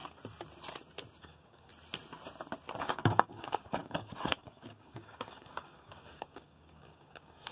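Glossy paper catalogues being handled and shuffled: irregular rustling and crinkling, with a denser run of louder crackles from about three to almost four and a half seconds in.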